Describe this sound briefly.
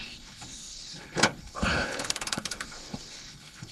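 Hand tools working a bolt under a car: a few sharp metal knocks and clinks.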